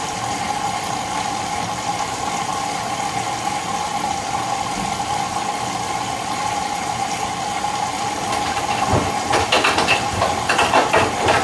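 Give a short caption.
Bosch Serie 8 front-loading washing machine mid-wash.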